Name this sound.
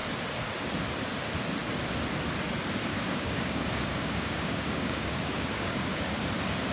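waterfall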